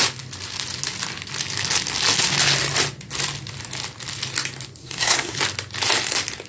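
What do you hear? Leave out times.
Clear plastic packaging bags crinkling in irregular bursts as hands handle them and start to pull one open.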